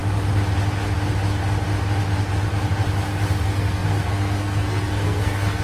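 Steady low mechanical hum with a faint higher steady tone over it, unchanging throughout.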